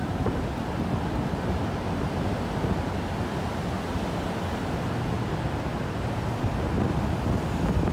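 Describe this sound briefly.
Steady wind rush on the microphone of a moving motorbike, with road and traffic rumble underneath.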